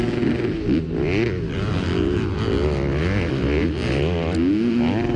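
KTM 250 SX-F four-stroke single-cylinder motocross engine revving hard, its pitch repeatedly climbing and dropping as the throttle is worked and gears change through a corner. The engine is close up from the rider's helmet camera, with wind and dirt noise underneath.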